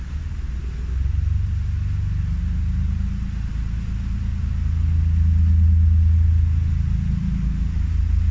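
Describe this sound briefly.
Narrowboat diesel engine running at low revs, its pitch and loudness stepping up and down several times as the throttle is worked.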